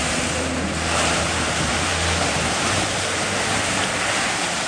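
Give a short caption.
Off-road 4x4 engine running as the vehicle drives through a shallow flooded stream, under a steady rush of water splashing and flowing, with wind noise on the microphone.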